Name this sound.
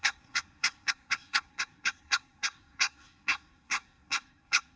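goose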